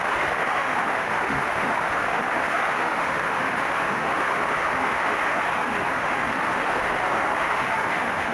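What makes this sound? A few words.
audience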